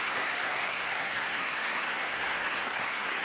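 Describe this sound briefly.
Arena crowd applauding steadily.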